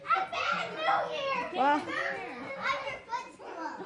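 Young children's high-pitched voices, shouting and squealing without clear words, as they play a chase game.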